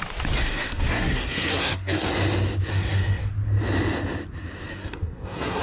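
A person breathing heavily and unevenly, several breaths in a row, close to the microphone.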